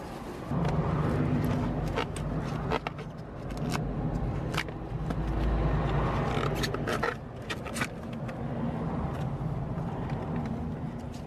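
Scrapes and sharp clicks of gloved hands handling clamps, tape and fittings on a copper water pipe, over a steady low hum that starts about half a second in.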